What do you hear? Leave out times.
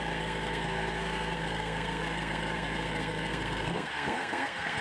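Ski-Doo Mach Z snowmobile's home-ported two-stroke engine running steadily at low revs as the sled creeps along.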